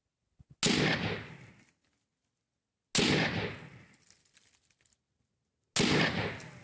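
.308 rifle fired three times, about two and a half seconds apart. Each shot is sharp and loud and fades out over about a second of echo. Two faint clicks come just before the first shot.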